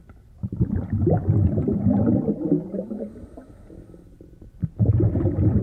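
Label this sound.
bubbles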